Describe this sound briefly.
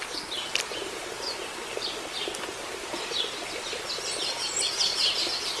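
Pool water lapping and trickling faintly against the tiled edge as the surface sloshes, set in motion by the seismic waves of a distant earthquake.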